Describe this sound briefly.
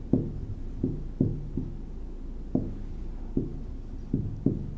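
Marker writing on a whiteboard.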